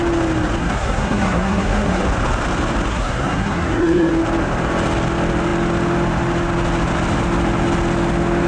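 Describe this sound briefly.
1999 Ford Mustang SVT Cobra's 4.6-litre DOHC V8 running hard, heard from inside the cabin, loud throughout.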